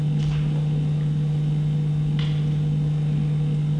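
Steady low hum, with two faint brief noises about half a second and two and a half seconds in.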